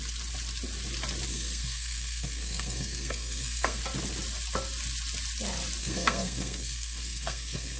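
Ginger, garlic and onion sizzling in hot oil in a nonstick pot while being stirred with a wooden spatula, with a few sharp clicks of the spatula against the pan.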